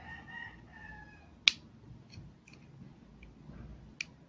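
Two sharp metallic clicks, one about one and a half seconds in and a smaller one near the end, as a short flat screwdriver pries up the metal bushing holder in an electric fan's motor housing. A rooster crows faintly in the background over the first second and a half.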